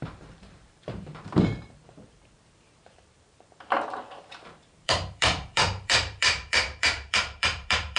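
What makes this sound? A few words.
hammer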